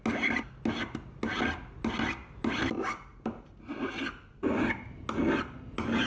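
Flat hand file rasping across a silver ferrule held on a mandrel, in brisk, even strokes about every half second, shaping the freshly soldered ferrule.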